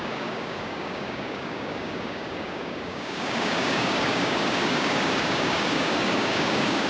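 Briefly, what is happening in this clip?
Mountain creek rushing through white-water rapids over boulders.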